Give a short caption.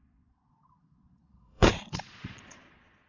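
Five slow, deliberate semi-automatic shots from a suppressed AR-15 carbine: a Colt 6920 with a 14.5-inch barrel and a SureFire FA556-212 suppressor, firing M193 55-grain 5.56 ball.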